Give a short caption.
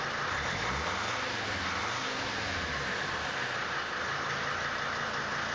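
A 2005 Dodge Sprinter's turbodiesel engine is run hard at high revs and heard right at the tailpipe, a loud hissing exhaust rush with the revs swinging up and down.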